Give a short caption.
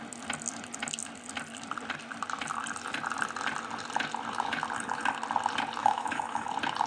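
Keurig 2.0 single-serve brewer dispensing a thin stream of hot water into a mug over a tea bag, a steady splashing pour.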